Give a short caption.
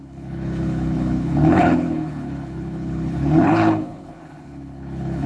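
Kia Stinger's 3.3-litre twin-turbo V6, breathing through downpipes and a Borla cat-back exhaust, idles steadily.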